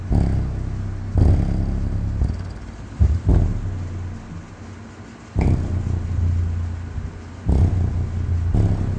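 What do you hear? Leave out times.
Deaf Bonce Apocalypse 8-inch subwoofer playing in free air.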